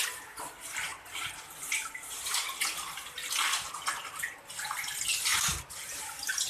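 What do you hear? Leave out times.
Cassava leaves being swished and rubbed by hand in a basin of water, with irregular splashing and sloshing that comes in uneven surges.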